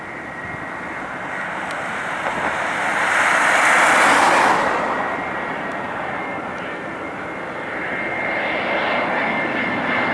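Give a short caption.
Airbus A320-214's CFM56 jet engines on final approach.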